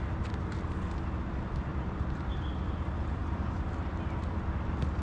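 Steady low outdoor rumble on the microphone, broken by a few faint sharp knocks of soccer balls being struck.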